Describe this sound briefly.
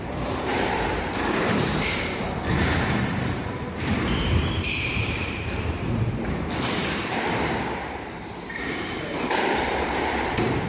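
Squash rally.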